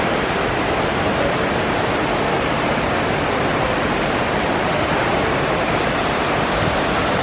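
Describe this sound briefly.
Steady rushing of the Dim River's flowing water, an even unbroken noise.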